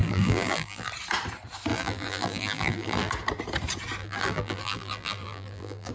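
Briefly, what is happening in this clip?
A cardboard model-train box being handled and opened: scraping, tapping and crinkling of cardboard and packaging, with sharp clicks and knocks scattered throughout.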